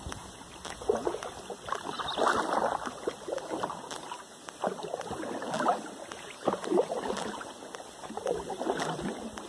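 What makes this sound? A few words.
kayak paddle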